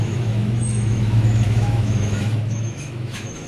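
Yamaha NMAX 155 scooter's single-cylinder engine idling with a steady low hum that becomes quieter about three seconds in.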